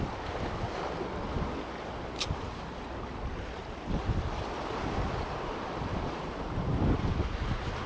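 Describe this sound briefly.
Wind buffeting the microphone in uneven gusts over the wash of surf.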